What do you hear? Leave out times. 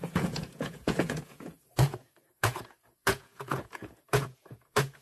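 Machete blade chopping green bamboo poles against a wooden log.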